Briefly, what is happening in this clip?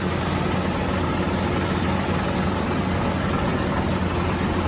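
Kubota DC-108X combine harvester's diesel engine running steadily, a constant low drone that holds level throughout.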